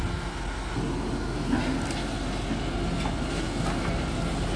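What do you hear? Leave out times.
Diesel engine of a grapple-loader debris truck running steadily while its hydraulic knuckle-boom grapple is worked.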